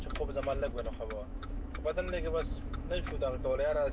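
A man's voice over the steady low rumble of a car being driven, heard from inside the cabin.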